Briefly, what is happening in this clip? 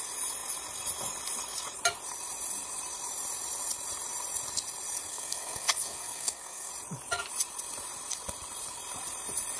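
Scattered light taps and clicks.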